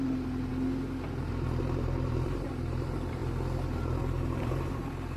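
JCB 3DX backhoe loader's diesel engine running steadily, with a few faint knocks.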